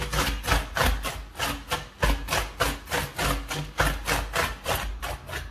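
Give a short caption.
A pot boiling with a steady bubbling hiss.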